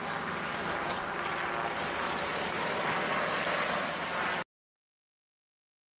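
Small hatchback car, a Vauxhall Corsa, pulling away and driving off across a car park, engine and tyre noise steady. It cuts off abruptly to dead silence about two-thirds of the way through.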